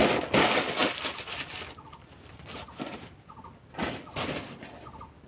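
A plastic bag rustling and crinkling as it is handled, in bursts loudest in the first second and again about four seconds in.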